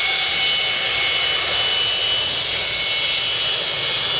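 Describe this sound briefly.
Jet airliner's turbofan engines running, a steady rush with a high multi-tone whine, growing gradually louder.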